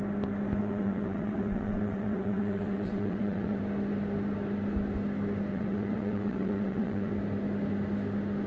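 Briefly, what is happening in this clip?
A steady low hum with a faint hiss.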